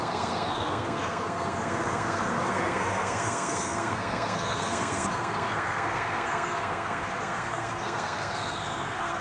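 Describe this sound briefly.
Outdoor ambience: a steady distant rumble with a constant low hum, and small birds chirping now and then.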